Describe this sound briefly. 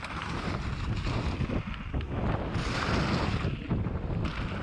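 Wind rushing over the camera microphone of a mountain bike riding fast down a dirt freeride trail, with tyre and ground rumble underneath.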